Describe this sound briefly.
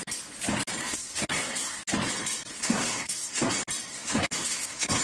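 C-frame punch press running a progressive die, stamping steel strip into rectangular air duct corners: a fast, steady rhythm of sharp metallic bangs and clatter.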